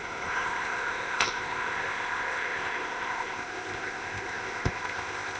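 Servo motors of a 3D-printed InMoov robot hand pulling the finger tendons to close the fingers, a faint steady whir. There is a sharp click about one and a half seconds in and a lighter click near five seconds.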